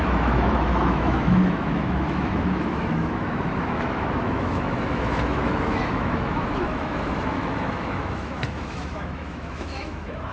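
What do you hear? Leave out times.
Street traffic noise.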